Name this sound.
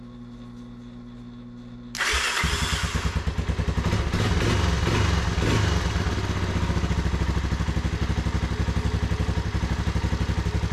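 ATV engine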